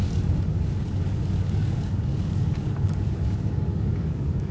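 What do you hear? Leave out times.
Boeing 787-9 on its takeoff roll, heard from inside the cabin: its GEnx engines at takeoff thrust and the airframe and wheels rumbling down the runway.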